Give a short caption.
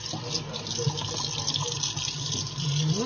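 Kitchen tap running steadily into a stainless steel sink, the stream splashing as hands rinse wet puppies under it.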